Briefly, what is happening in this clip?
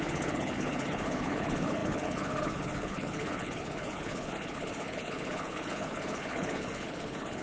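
A wooden tourist boat's engine running steadily while the boat is under way across the lake.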